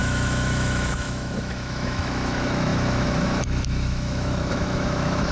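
Propane-fuelled Mercury 5 HP four-stroke outboard running steadily, pushing an inflatable boat along. There is a brief dip in its sound about one and a half seconds in and a sharp click about three and a half seconds in.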